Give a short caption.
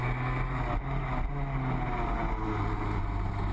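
On-board sound of a racing kart's two-stroke engine at race pace: the revs hold and climb along the straights and drop sharply several times as the kart brakes into corners.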